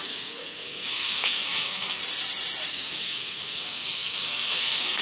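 Granulated sugar pouring from a bag into an upturned plastic bottle used as a funnel, the grains streaming down into a water jug: a steady high hiss that strengthens about a second in.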